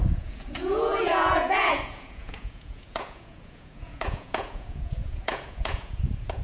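Young girls' voices call out together briefly, then about six single sharp hand claps follow, spaced unevenly over a few seconds.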